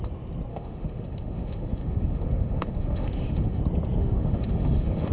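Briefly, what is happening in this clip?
Golf cart riding along a paved cart path: a loud, steady low rumble of wind and wheels, with irregular sharp clicks and rattles throughout.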